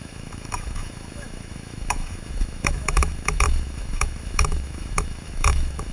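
A dirt bike jolting over a rough dirt trail. A low rumble sets in about one and a half seconds in, with a dozen or so irregular sharp knocks and rattles from the bike and its mounted camera as it hits the bumps.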